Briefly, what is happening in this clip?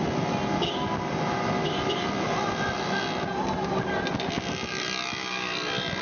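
Steady engine and road noise of a moving vehicle, heard from on board.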